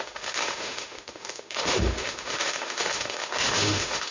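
Plastic packaging crinkling and rustling as it is handled and torn open, with one sudden loud thump about halfway through.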